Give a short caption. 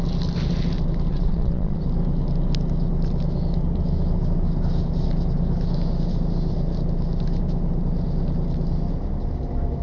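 Steady low engine drone heard from inside the cabin of a large vehicle as it stands or creeps in traffic.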